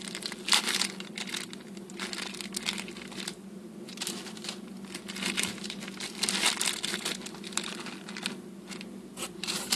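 Thin plastic sandwich bag crinkling and rustling irregularly as hands knead Vaseline into cotton balls inside it and pull them out, over a steady low hum.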